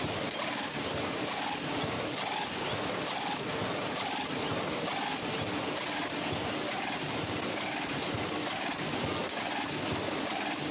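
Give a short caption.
Curioni 2800NT inline box machine's servo-driven wire stitching section running at production speed: a fast, even rhythm of metallic stitching strokes over a steady machine hum.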